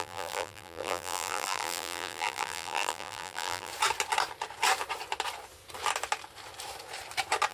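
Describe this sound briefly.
Thin acetate tube and cardstock tray being squeezed and slid together by hand: light rustling and scraping with irregular small clicks.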